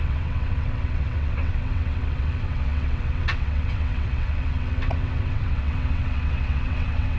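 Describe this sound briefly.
Tow truck's engine idling steadily with a low, even rumble.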